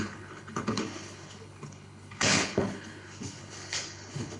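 Circuit boards and the metal chassis of an old bench voltmeter being handled: a few light clicks and taps, with one sharp click about two and a half seconds in.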